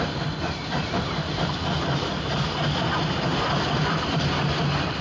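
GNR VS class 4-4-0 steam locomotive pulling away from a station, steam hissing over a steady rumble.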